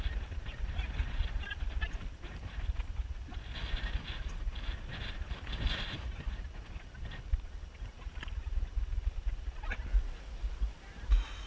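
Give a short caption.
Wind buffeting a body-worn action camera's microphone while its wearer runs, a gusty low rumble.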